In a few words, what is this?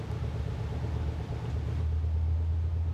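rumble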